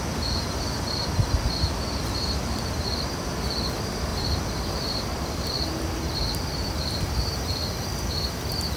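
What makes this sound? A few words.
cricket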